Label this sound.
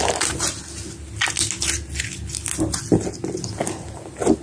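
slime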